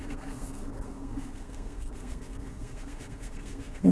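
Water brush pen working Inktense ink on a plastic palette sheet and then across the paper: soft, irregular scratchy brush strokes over a steady low hum.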